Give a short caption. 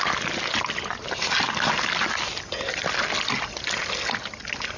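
Hands digging and groping in a water-filled mud hole: irregular squelching, sloshing and splashing of wet mud and muddy water.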